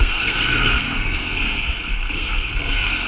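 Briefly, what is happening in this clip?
Motocross bike engine revving hard and falling back again and again as it is ridden round a dirt track.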